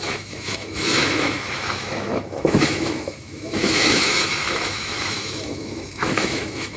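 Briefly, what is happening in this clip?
A new car sponge squeezed again and again in thick soapy foam.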